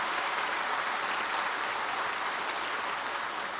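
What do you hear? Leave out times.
Applause from the members of a legislative chamber.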